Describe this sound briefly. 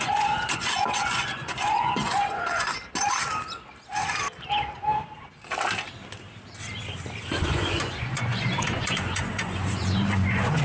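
Charcoal being scraped and knocked out of a clay mud stove with metal tongs, with many short clinks and scrapes.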